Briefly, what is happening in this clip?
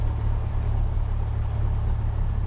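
Piper PA-28's piston engine and propeller running steadily at idle, heard from inside the cabin.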